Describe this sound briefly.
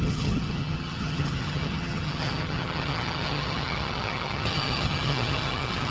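Steady low rumble of wind buffeting the microphone outdoors, with vehicle engine noise underneath.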